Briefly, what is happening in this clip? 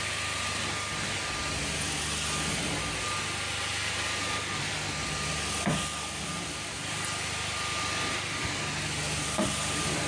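Carpet-extraction wand pulling water and air off the carpet: a steady loud hiss with a thin steady whine.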